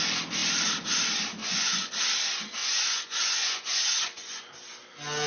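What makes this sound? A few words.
sanding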